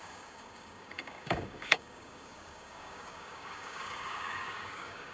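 Hood release of a 2013 Volkswagen Golf being pulled: a heavy thump about a second in, then a sharp click half a second later.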